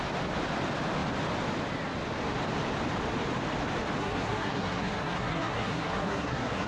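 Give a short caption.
Whitewater rapid pouring over a rock ledge: a steady, loud rush of churning river water.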